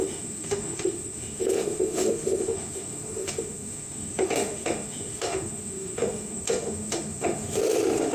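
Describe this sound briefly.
Irregular clicks, taps and knocks of a screwdriver and hands working on a hand-press heat sealing machine's body and sealing bar during repair.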